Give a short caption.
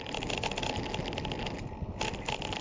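Wind rushing over the camera's microphone and the bike rattling and clattering over a dirt trail during a fast mountain-bike downhill run.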